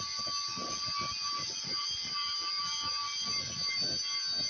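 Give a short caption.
Electric angle grinder running at full speed with its disc grinding down a weld bead on a steel chassis rail: a steady high whine over a continuous scratchy rasp of the disc on the metal.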